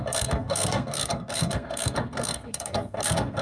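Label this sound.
ratchet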